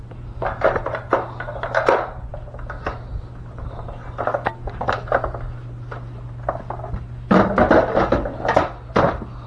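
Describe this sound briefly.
Scattered clicks, knocks and rattles of hard objects being handled by hand, in small clusters, over a steady low hum.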